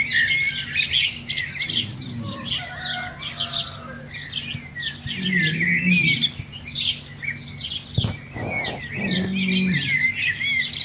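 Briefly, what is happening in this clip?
Many small birds chirping and twittering in a dense, continuous chorus.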